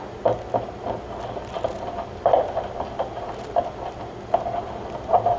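Gold glitter fabric crinkling and crackling in irregular small clicks as it is scrunched by hand and worked onto a deco-mesh wreath rail, loudest about two seconds in.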